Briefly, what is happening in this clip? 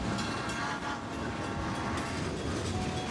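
A train rolling on the rails, its wheels clattering steadily.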